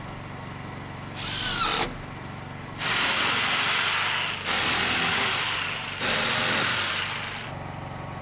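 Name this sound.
cordless drill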